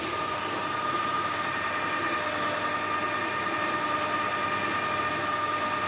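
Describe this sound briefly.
Electric-driven 4 m³ TMR feed mixer running while mixing feed: a steady machine whine with several held tones over a mechanical rumble.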